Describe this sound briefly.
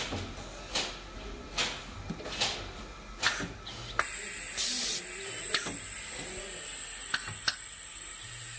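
Pneumatic label-applicator machinery.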